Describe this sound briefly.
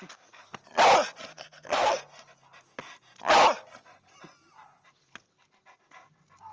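A pit bull–type dog barking.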